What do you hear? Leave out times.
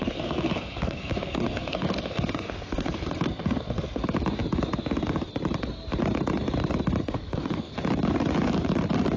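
Fireworks grand finale: a rapid barrage of overlapping shell bursts and crackles.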